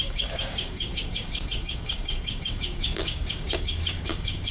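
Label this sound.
chirping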